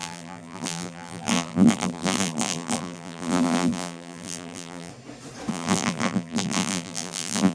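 Clunks and knocks from a washing machine's plastic cabinet being tilted and shifted on a concrete floor, in two clusters of sharp strokes with a quieter stretch between.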